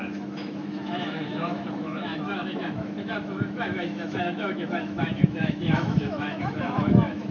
Piazza Sordello 46100 Mantua, Italien - People
recorded with iPhone 4s, Hindenburg Field Recorder